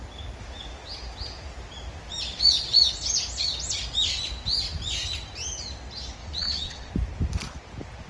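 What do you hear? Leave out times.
A songbird singing: a few soft notes.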